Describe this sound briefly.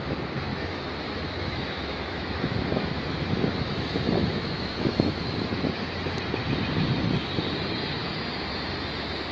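A steady rumble and hiss of outdoor background noise.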